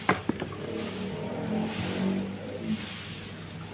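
A 12 V illuminated plastic rocker switch is clicked, with two sharp clicks about a fifth of a second apart. After that comes a faint, wavering pitched sound in the background.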